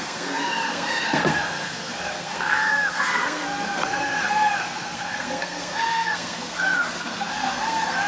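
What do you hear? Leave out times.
A flock of birds calling over and over, many short rising-and-falling calls overlapping one another.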